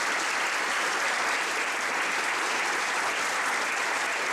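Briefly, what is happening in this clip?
Audience applauding: a few scattered claps.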